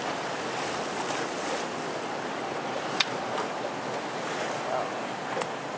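Steady rush of wind and water from a small boat under way along the coast, with a sharp click about three seconds in.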